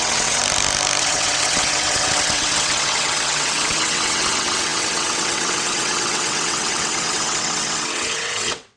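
Cordless driver running steadily as it drives a 6-inch lag screw up through the double top plates into a wooden floor joist, stopping suddenly about eight and a half seconds in when the screw is seated.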